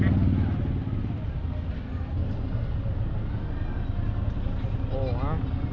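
Steady low rumble of a motor vehicle running, with a short high-pitched voice at the start and another brief voice near the end.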